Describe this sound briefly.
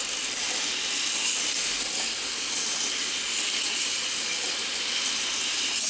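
Glass marbles rattling down a homemade marble run and clicking against one another, sharp clicks scattered throughout, some in quick clusters, over a steady rolling hiss.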